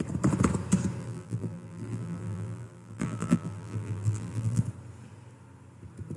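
Typing on a computer keyboard: irregular runs of quick keystrokes that thin out near the end.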